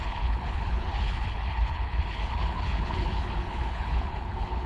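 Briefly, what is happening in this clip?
Wind buffeting the microphone during paraglider flight: a steady, unsteady low rumble with a rushing airflow hiss.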